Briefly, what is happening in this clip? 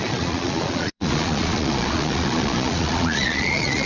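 Steady rush of a waterfall cascading over rocks into a pool.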